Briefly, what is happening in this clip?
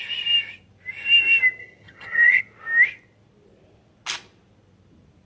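Human whistling: four short whistled notes, the first two breathy and the last two quick upward slides.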